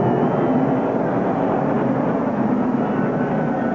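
NASCAR stock car V8 engines running on track after the finish, several steady engine notes over constant background noise.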